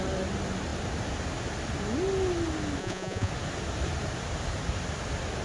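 Steady rushing of a large indoor waterfall, the Rain Vortex, falling into its pool. A single short sung note rises and falls about two seconds in.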